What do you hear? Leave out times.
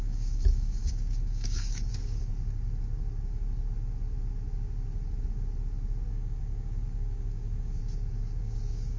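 The Mercedes ML320 CDI's 3.0-litre V6 turbo diesel idling, a steady low rumble heard from inside the cabin. Over it come a few soft knocks and paper rustles as the owner's manual booklets are handled.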